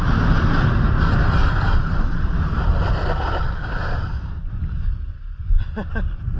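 Wind buffeting the camera microphone and snowscoot boards scraping over groomed snow while riding fast downhill. The high hiss of the snow eases about four and a half seconds in, and a few short pitched sounds come about a second later.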